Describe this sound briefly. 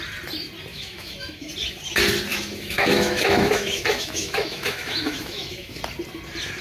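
Farmyard animal and bird calls.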